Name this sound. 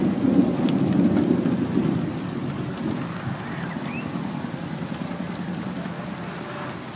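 thunder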